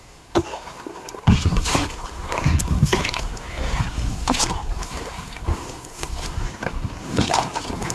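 Inflatable boat being rowed: oars working in their rowlocks with splashing, knocks and rubbing against the rubber hull. A sharp knock about a second in, after which the rowing noise carries on.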